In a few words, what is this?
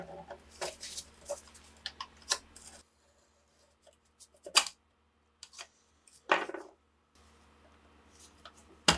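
spray can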